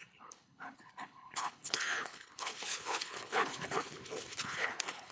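Two long-haired German Shepherds playing, making short, irregular vocal noises that pick up about two seconds in.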